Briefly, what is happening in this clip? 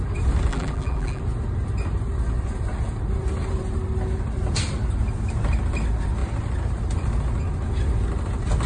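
Stagecoach double-decker bus driving, heard from the top deck.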